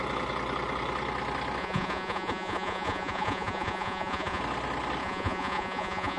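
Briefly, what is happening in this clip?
Western Star semi truck's diesel engine running at idle: a steady low hum, with a higher whine that drifts gently up and down in pitch.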